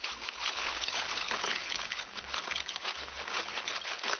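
Lumps of charcoal poured from a bag, clattering and clinking into a rusty sheet-metal stove, with many small knocks in quick succession.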